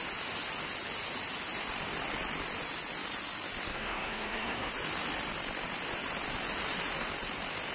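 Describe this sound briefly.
Compressed air hissing steadily through a pneumatic interior cleaning gun as it sprays cleaning solution from its bottle into a carpet car floor mat.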